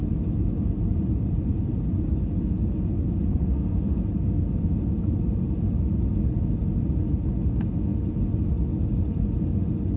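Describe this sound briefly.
Jet airliner cabin noise heard from a window seat during the approach: a loud, steady, even rumble of engines and airflow, with a faint steady hum above it.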